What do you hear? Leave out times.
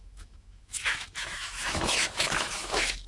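Paper pages of a spiral-bound manual being turned and handled.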